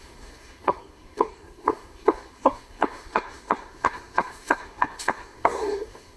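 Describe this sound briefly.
Knife chopping peeled cucumber into cubes on a wooden cutting board: a few scattered cuts.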